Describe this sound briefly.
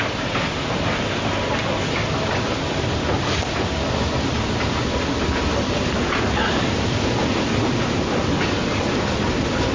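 Indoor department-store ambience.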